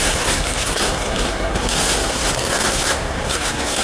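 Clear plastic packaging crinkling in irregular sharp crackles as packed sets of woven table mats are handled.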